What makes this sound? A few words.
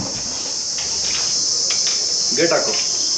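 motorcycle engine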